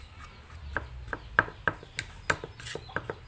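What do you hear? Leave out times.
Metal spoon mashing cooked purple yam on a ceramic plate.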